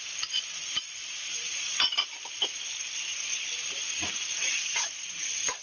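Pork, tomatoes, onions and flaked smoked fish sizzling in hot oil in a wok, stirred with a metal ladle. A steady frying hiss is broken by sharp clicks and scrapes of the ladle against the pan about once a second.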